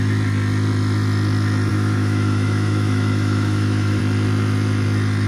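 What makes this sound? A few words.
outboard motor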